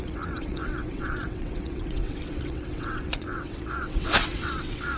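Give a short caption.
Ducks quacking in short runs of two or three calls, with small birds chirping faintly higher up and a steady low hum underneath.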